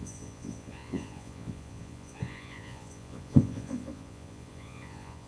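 Ragdoll kitten meowing three times, short calls that rise and fall in pitch, with light knocks and one loud thump about halfway through. The sound cuts off abruptly about a second before the end.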